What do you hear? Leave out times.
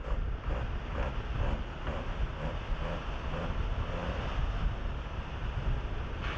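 Heavy diesel earthmoving machinery working: a loud engine rumble with scattered knocks and rattles.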